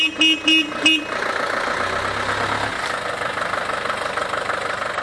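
Vintage bus horn giving four short toots in quick succession, over the steady sound of an engine running.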